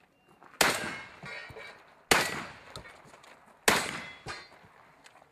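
Three shotgun shots about a second and a half apart, each a sharp bang that dies away over about a second.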